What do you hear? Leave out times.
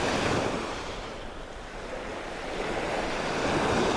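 Small surf waves breaking and washing up the beach.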